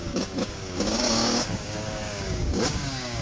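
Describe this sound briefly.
Dirt bike engine being ridden on a trail, revving up and falling back over and over as the throttle is worked.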